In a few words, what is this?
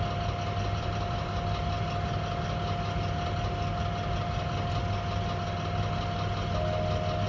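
oven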